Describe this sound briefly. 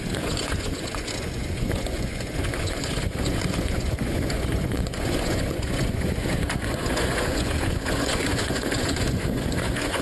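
Mountain bike descending a rocky dirt trail: wind rumbling on the microphone, tyres crunching over gravel and stones, and the bike rattling with frequent knocks.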